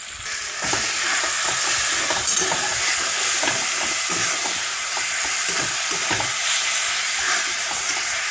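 Onions, tomatoes and green chillies frying in mustard oil in a metal kadai, sizzling steadily and growing louder about half a second in, while a metal spatula stirs them with scattered scrapes and knocks against the pan.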